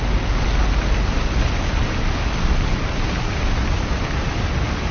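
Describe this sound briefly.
Fountain water splashing and falling steadily: an even, unbroken rushing hiss.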